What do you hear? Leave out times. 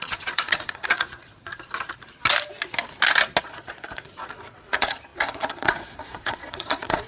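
Plastic clicks and knocks as the housing and handle of a Fire-Lite BG-12SL single-action fire alarm pull station are handled: a run of irregular sharp clicks.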